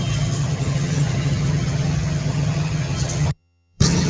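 Steady low engine rumble that cuts off abruptly into silence about three and a half seconds in.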